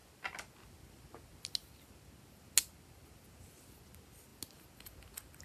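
A handful of small, sharp clicks and taps from glass nail polish bottles and their caps being handled and opened, spread irregularly, with the loudest click about two and a half seconds in.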